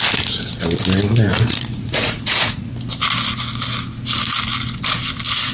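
Tissue paper and thin plastic wrapping crinkling and rustling in a string of short crackles as small items are unwrapped and handled.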